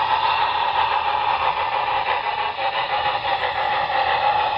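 Model railroad freight train hauled by a Union Pacific two-tone Challenger locomotive model, running past with a steady rolling and motor noise from the wheels on the track.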